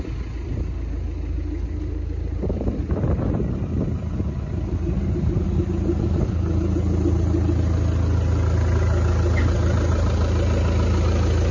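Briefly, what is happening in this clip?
Caterpillar 3064T four-cylinder turbo diesel of a Cat 312CL excavator running steadily.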